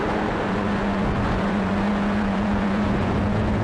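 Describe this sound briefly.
Kawasaki ZX-6R's inline-four engine running hard at speed, heard from a camera on the bike with heavy wind noise.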